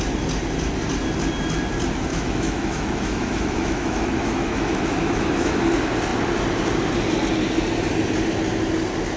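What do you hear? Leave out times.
Passenger coaches of the Mitali Express rolling past as the train pulls out of the station, their wheels clicking rhythmically over the rail joints.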